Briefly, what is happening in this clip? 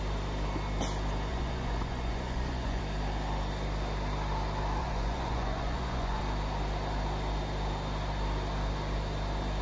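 Hot-air rework station blowing steadily with a low hum and an airy hiss as it heats a phone's CPU to lift it off the board.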